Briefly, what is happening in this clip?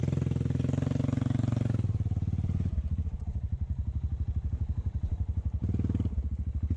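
Honda ATV's single-cylinder four-stroke engine running as it is ridden, its pitch rising and falling with the throttle.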